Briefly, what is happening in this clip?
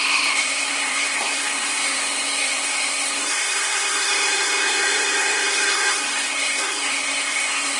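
Mobile crane running with a steady mechanical whine.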